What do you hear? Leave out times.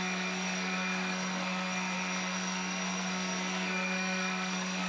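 Random orbit sander, clamped upside down as a small disc sander, running steadily with a constant hum while small wooden discs are pressed against its sanding pad to take the roughness off their sawn faces.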